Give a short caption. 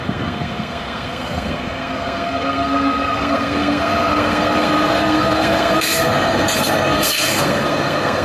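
Class 146 electric locomotive hauling double-deck coaches past, its traction equipment giving a whine of several steady tones that rises slightly in pitch over the rumble of the wheels on the rails.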